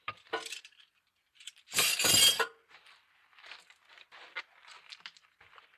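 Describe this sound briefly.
Metal hand tools clinking and clattering as they are set down in a car boot.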